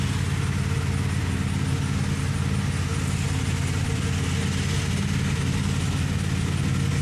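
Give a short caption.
Steady low mechanical hum of several level tones.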